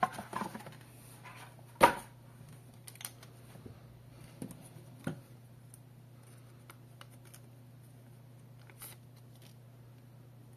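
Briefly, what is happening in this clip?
Hands handling a paper manual, a cardboard box and the earphones' cable.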